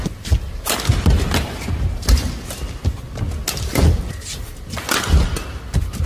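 Badminton rally: sharp racket strikes on the shuttlecock, about one every second, traded between the two players, with their shoes thudding on the court between the hits.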